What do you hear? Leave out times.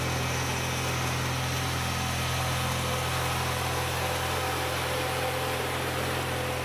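Wheel Horse 520-H garden tractor engine running steadily at working speed as the tractor pushes snow with its front blade.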